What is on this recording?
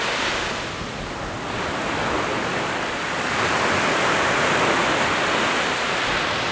Soundscapes > Nature
Calella beach, waves